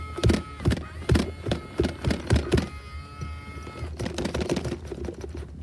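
Light, irregular clicks and taps, two or three a second, from hands handling a plastic toy doll, with a faint steady high tone underneath in stretches.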